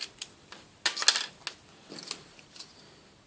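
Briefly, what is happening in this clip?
Handling noise from a small magnetic-base antenna and its coax cable being picked up and worked on at a bench.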